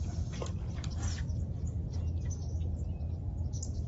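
A steady low hum, with a few faint bird chirps a couple of seconds in and some soft brief rustles.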